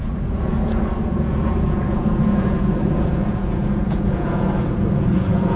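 A steady mechanical hum with a low rumble underneath, and two faint clicks about one and four seconds in.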